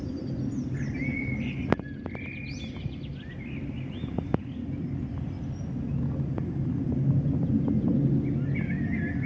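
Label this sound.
jet aircraft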